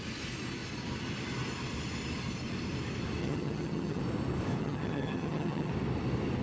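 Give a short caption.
Freight cars of a long train rolling past: a steady, loud wheel-on-rail rumble.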